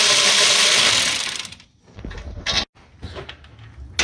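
Cordless electric ratchet running steadily as it spins out a rear brake caliper bracket bolt, then winding down and stopping about one and a half seconds in. A few faint clicks and taps follow.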